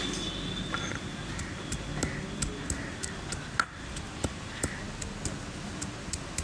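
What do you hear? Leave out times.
Garlic cloves being crushed with a stone roller on a flat grinding stone (shil-nora): irregular knocks and scrapes of stone on stone.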